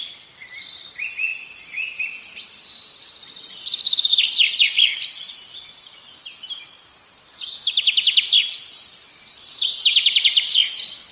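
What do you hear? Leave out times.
A songbird singing.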